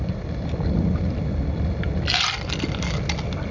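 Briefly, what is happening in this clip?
Camp cooking: a banana stuffed with chocolate sizzling and crackling in a hot hinged double pan, with sharp clicks and knocks of utensils now and then.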